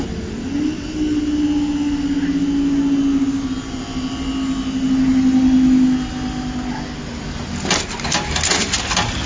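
Level crossing barrier motor humming steadily as the booms lift. The pitch dips briefly as it starts, then falls slightly, and the hum stops about five and a half seconds in. Near the end comes a run of sharp clicks and knocks.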